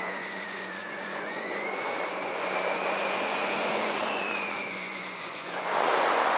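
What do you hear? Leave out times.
Large X-Class racing quadcopter in flight, heard from its onboard camera: the brushless motors and 13-inch propellers drone steadily, with a high whistle that glides down and back up with the throttle.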